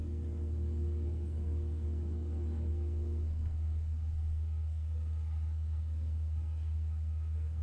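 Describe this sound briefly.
Steady low rumble or hum that does not change.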